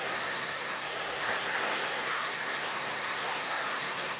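Steady hiss of food deep-frying in a pot of hot oil over a strong gas flame.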